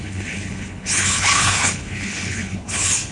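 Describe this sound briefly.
Robi humanoid robot's servo motors whirring in short bursts as it walks backward, one burst per step.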